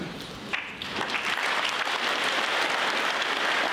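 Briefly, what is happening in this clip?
A hall full of schoolboys applauding.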